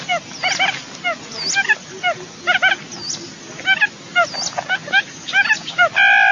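Buttonquail lure-call recording: many short, hooked chirping notes in quick clusters, with one longer whining call about six seconds in. There is a brief gap in the sound near the end, where the loop joins.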